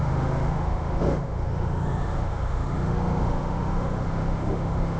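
A 2016 Ducati Multistrada 1200's Testastretta L-twin engine running steadily under light throttle in second gear, pulling gently as the bike gathers speed, with wind rush over the microphone.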